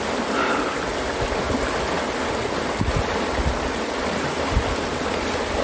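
Fast river water rushing steadily over rapids, an even, unbroken rush, with a few brief low bumps on the microphone.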